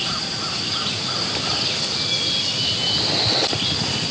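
Field-edge woodland ambience: a steady high-pitched insect drone with a quick series of short chirps in the first second and a couple of brief whistled bird notes midway, plus one short sharp sound about three and a half seconds in.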